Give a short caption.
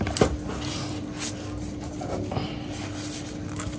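Raw fish pieces being handled in a plastic tray by a hand in a disposable plastic glove: soft squishing and glove rustling.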